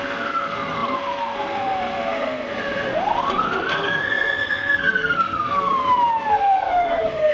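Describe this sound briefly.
Police car siren in wail mode: each cycle sweeps quickly up, holds.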